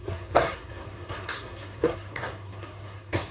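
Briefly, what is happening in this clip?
Sharp plastic clicks and knocks, about nine in irregular succession, as a battery pack is pushed into a toy foam-dart blaster's battery compartment and the plastic cover is fitted back on.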